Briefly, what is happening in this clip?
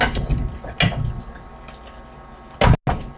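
Kitchen clatter: a small frying pan shifted on an electric coil burner and a fork set down. A few separate sharp knocks and scrapes.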